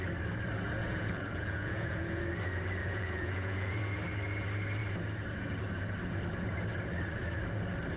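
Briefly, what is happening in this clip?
Dirt-track race car engines running at speed on the track, the pitch climbing and falling again and again as the throttle is opened and eased off, over a steady low drone.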